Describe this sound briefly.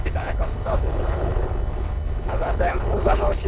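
Speedway motorcycles' 500 cc single-cylinder engines racing round the track, their pitch rising and falling as they accelerate and ease off through the bends.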